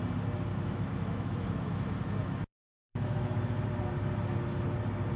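Forklift engine running steadily, broken once by a brief dead silence about two and a half seconds in where the recording is cut.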